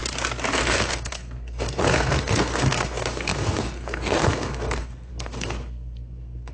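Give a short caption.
Plastic snack bags and pouches crinkling and rustling as they are handled and packed into a plastic basket. The rustling comes in two long stretches.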